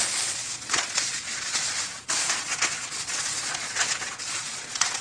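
Aluminium foil crinkling and crackling as it is scrunched by hand and pressed down over a roasting tray, with a brief pause about two seconds in.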